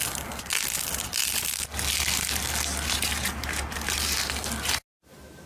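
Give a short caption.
Slime being poked, squeezed and pressed by hand, making rapid sharp pops, crackles and squelches as trapped air bursts, over a steady low hum.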